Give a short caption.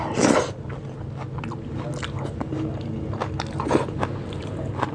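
Close-up mouth sounds of eating rice with dal and mashed bhorta by hand: steady chewing with many small moist clicks and smacks, and a few louder bites.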